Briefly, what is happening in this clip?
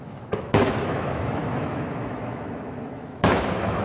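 Fireworks going off.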